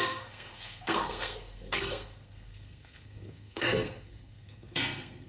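Metal wok spatula and ladle clanging against a wok while tossing fried noodles: about seven sharp, irregular clangs with a pause in the middle, over a faint steady hum.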